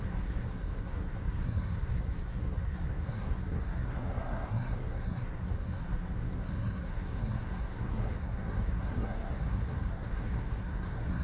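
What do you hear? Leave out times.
Hankyu 7000 series electric commuter train running along the line, heard from inside the front cab: a steady heavy rumble of wheels on rail with a thin steady whine above it, swelling briefly a few times.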